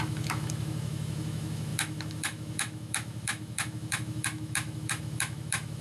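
A quarter-inch-drive torque wrench's ratchet head clicking in an even series, about three light clicks a second from about one and a half seconds in, over a steady low hum.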